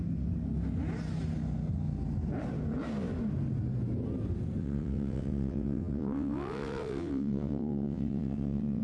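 Car engine running, revved up and let back down twice: a short rev about three seconds in and a longer one later, each a pitch that rises and falls.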